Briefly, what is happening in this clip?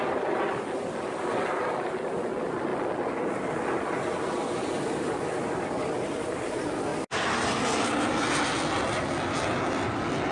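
Military jet engine noise as a fighter jet makes a low pass and climbs away.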